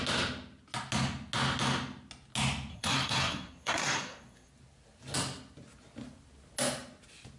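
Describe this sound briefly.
Small hammer tapping metal pins and parts of a Victorinox Cadet pocket knife during assembly.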